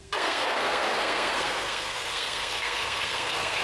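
Shower spray running, a steady hiss of falling water that starts abruptly about a third of a second in and eases off slightly.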